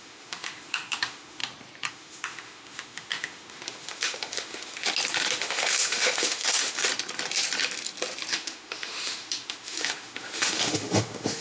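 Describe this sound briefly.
A metal spoon clinking and scraping against a glass dessert cup and a glass jar as Greek yogurt and granola are spooned into the cup: many small clinks.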